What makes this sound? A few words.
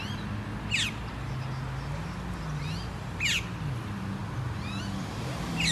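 bird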